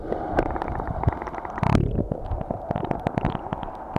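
Pool water heard through an underwater camera microphone: a muffled, rumbling churn with rapid bubbly clicks and pops as a swimmer does breaststroke kicks close by.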